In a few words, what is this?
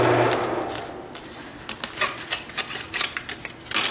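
packaging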